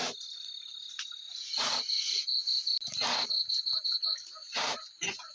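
A sow in labour grunting in short, breathy bursts about every second and a half, five times, over a steady high chirring of crickets that pulses in the middle.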